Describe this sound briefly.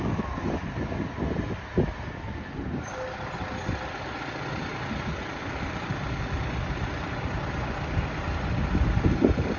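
Fire department aerial ladder truck's diesel engine running as it drives past.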